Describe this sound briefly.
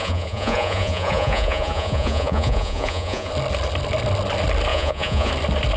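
Mountain bike rattling over a rough, rocky trail: a low rumble of wind and vibration on the microphone with scattered clicks and knocks.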